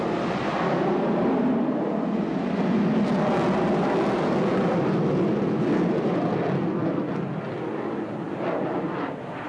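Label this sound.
jet engine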